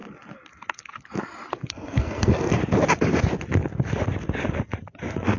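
Handling noises on a kayak: irregular knocks, clicks and rustling, starting about two seconds in, as a peacock bass is pulled off a cardboard measuring board and lifted over the side by its lip.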